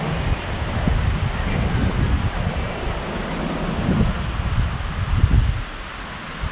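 Wind buffeting the camera microphone in uneven gusts, a low rumbling noise that eases off about six seconds in.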